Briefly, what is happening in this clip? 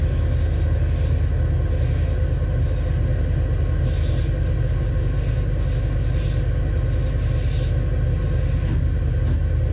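Stationary edge belt sander running with a steady low hum.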